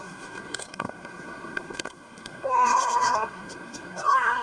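Domestic cat meowing: drawn-out meows of fairly steady pitch, a short one ending at the start, then two more about a second and a half apart, the last still going at the end. A few faint clicks between the calls.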